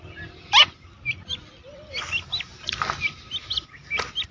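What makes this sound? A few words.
grey francolin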